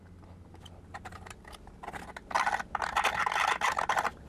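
A hand-held marking tool scratching on mild steel plate as it is traced around a 3D-printed template, in a cluster of quick rough strokes from about two seconds in. A few faint light clicks come before it.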